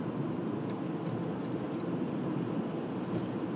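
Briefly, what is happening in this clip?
Steady road and engine noise of a car driving, heard from inside the car, with a faint steady hum above it and no change in level.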